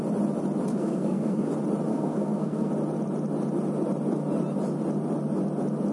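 Steady drone of the Let L-410's twin turboprop engines and propellers, heard from inside the passenger cabin as the aircraft descends on its landing approach.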